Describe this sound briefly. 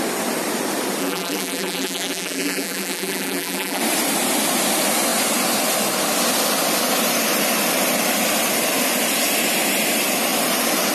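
Brook in flood after heavy rain, its muddy water rushing over a submerged low road bridge in a steady, loud, unbroken torrent.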